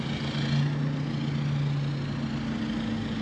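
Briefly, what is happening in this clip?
Road traffic noise: a car's engine hum and tyre noise on the road, swelling and fading a few times.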